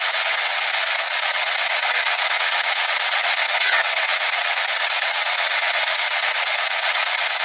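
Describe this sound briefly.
P-SB7 spirit box sweeping radio channels: a steady hiss of radio static from its small speaker, with brief faint fragments that the investigator takes for spirit voices answering.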